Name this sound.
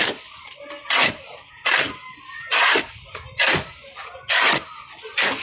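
shovel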